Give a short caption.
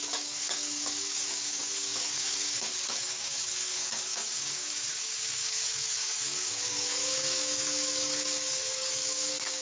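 Sliced onions, garlic and tomatoes sizzling in hot oil in an aluminium wok as they are stirred, with the utensil scraping and clicking against the pan.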